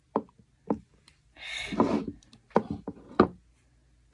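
Sticky, not yet fully set glue slime being pulled and squeezed with bare fingers in a bowl: a string of short wet clicks and pops, with a longer squelching stretch about halfway through.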